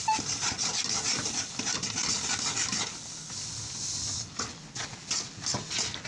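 A metal spoon scraping and stirring in a metal kadhai. About three seconds in, sesame seeds are poured into the hot syrup with a steady hiss. After that come separate scrapes a few times a second as the seeds are stirred in.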